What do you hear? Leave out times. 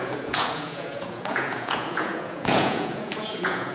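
Table tennis ball clicking back and forth off bats and table in quick rallies.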